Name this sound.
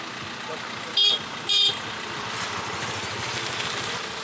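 car horn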